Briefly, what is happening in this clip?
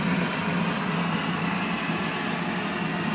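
Max Sievert gasoline blowtorch burning, its pressurised flame jet making a steady, noisy rushing sound.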